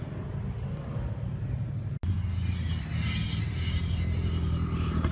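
A Nissan GT-R's engine running as the car pulls away, fading. After an abrupt cut, a Mitsubishi Lancer's engine runs steadily at low revs as the car rolls slowly past close by.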